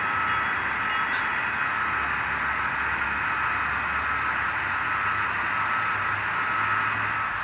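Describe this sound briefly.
HO-scale model diesel locomotive running slowly on the layout: a steady, hiss-like drone with faint thin whining tones, from the model's sound decoder and drive mixed with recording hiss.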